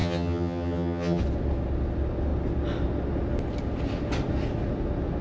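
Coach bus engine running with a steady low rumble, heard inside the passenger cabin, with a few short clicks and rattles along the way.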